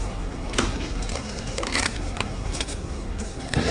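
Thin pages of a Bible being turned by hand: a few soft, short rustles.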